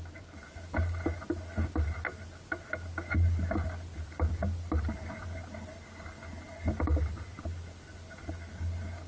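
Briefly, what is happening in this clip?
Irregular clicks and knocks over a pulsing low rumble: handling noise from a camera mounted on an airsoft rifle's barrel as it is carried through brush.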